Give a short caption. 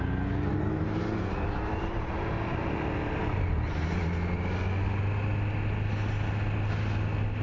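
Motorcycle engine heard from the rider's seat, accelerating away through the gears.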